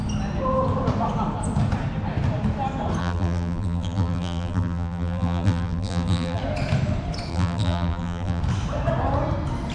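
A basketball bouncing repeatedly on a hard court during a pickup game, mixed with players' voices calling out.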